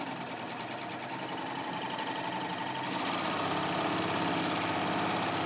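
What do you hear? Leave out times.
Baby Lock Triumph 8-thread serger running at speed, stitching a wave stitch through a double layer of denim: a loud, fast, even whirring chatter of needles and loopers.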